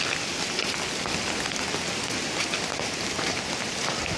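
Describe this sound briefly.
Steady rain: an even hiss with many scattered sharp ticks of drops striking close by, at irregular intervals.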